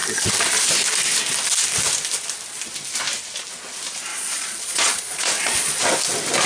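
Rustling and crinkling of packing material as hands rummage through a cardboard box, with a couple of sharper knocks as items are moved.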